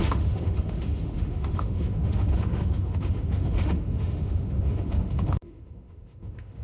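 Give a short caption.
Stanserhorn funicular's wooden carriage running down the track: a loud steady low rumble with a few sharp clacks from the wheels and rails.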